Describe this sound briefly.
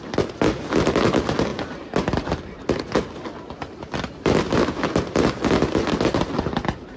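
Fireworks display.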